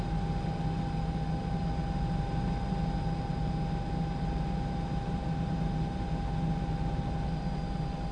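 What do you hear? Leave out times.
Steady drone of a helicopter's engine and rotors, with a constant high whine over a heavy low rumble, heard from aboard the aircraft.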